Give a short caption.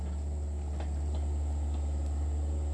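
Yanmar mini excavator's diesel engine running steadily with a low drone and higher tones that come and go as it works, while the bucket digs into soil and roots, with several clusters of metallic clanks and knocks.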